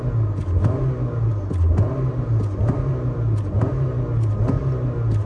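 Honda car engine revved over and over as the accelerator is pumped, its note rising and falling repeatedly over a steady low rumble. Sharp clicks come now and then.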